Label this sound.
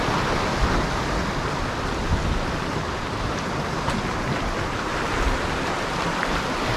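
ocean waves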